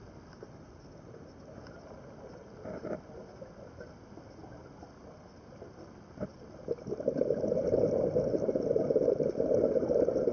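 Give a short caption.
Underwater sound of a scuba diver's exhaled bubbles.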